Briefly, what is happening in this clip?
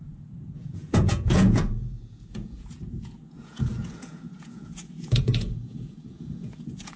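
Irregular thunks, knocks and light clinks of handling in a microwave oven.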